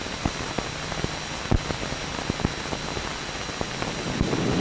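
Worn optical film soundtrack: a steady hiss with irregular clicks and pops, the loudest about two seconds in. Near the end an aircraft engine's noise starts to fade in and grow louder.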